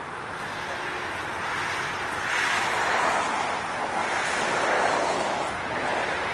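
Steady outdoor background hiss with no engine running, swelling louder twice, at about a third and about two thirds of the way through.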